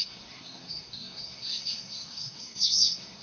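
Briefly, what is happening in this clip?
White wagtail twittering.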